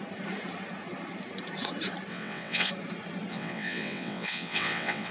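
Metal parts of a KOOZER MF480 rear bicycle hub clicking and knocking together as the freehub body is slid onto the axle and seated in the hub shell: a few scattered clicks, with one sharp, much louder clack about four seconds in.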